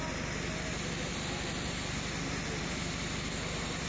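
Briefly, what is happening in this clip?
Compressed-air gravity-feed spray gun spraying paint.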